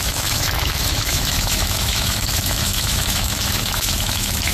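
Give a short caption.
Masala-coated tongue sole pieces shallow-frying in hot oil in a pan.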